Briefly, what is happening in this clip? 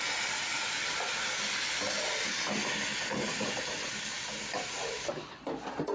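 Onion, green chile and diced tomato sizzling in a hot frying pan as a wooden spoon stirs them.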